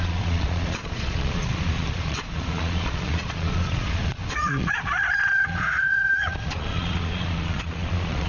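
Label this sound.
rooster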